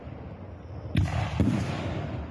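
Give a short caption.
A 25-shot, 2.5-inch firework cake firing shells one after another.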